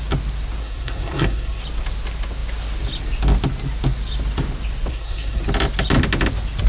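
Scattered knocks, scrapes and rustles in a wooden rabbit hutch as hands work at its back wall and rabbits shuffle over the boards and wire mesh. The loudest cluster of knocks comes about six seconds in.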